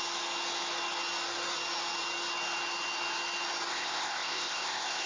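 Black & Decker SW105 Stowaway 1000 travel hairdryer running steadily with its air concentrator nozzle fitted: a rush of blown air with a steady motor hum and a thin high whine.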